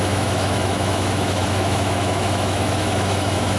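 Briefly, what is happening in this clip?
Steady, unchanging low machine hum with a light hiss over it.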